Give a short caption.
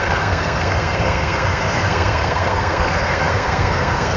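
Narrow-gauge steam train, the Climax geared locomotive with NA-class 8A, working up a grade.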